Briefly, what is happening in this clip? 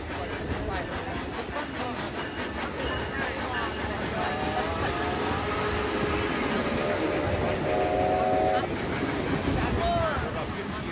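Several overlapping train soundtracks: the steady rumble and wheel clatter of passing trains, with voices talking underneath.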